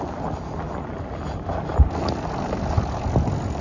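Fat bike rolling along a dirt trail: a steady rumble of the wide tyres with wind on the microphone, and a few low thumps over bumps, the sharpest about halfway through.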